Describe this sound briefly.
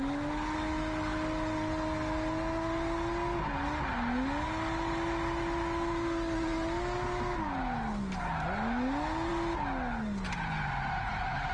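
Drift car's engine heard from inside the cabin, held at high revs through long slides.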